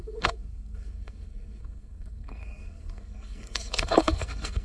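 Steady low rumble of a pickup truck's engine and road noise heard inside the cab. Scattered knocks and rustles ride over it, with a louder rough burst a little over three and a half seconds in.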